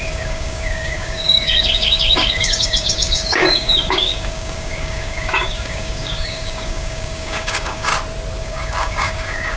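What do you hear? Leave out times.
Birds chirping, with two rapid trilled calls, over a faint steady hum and low background noise.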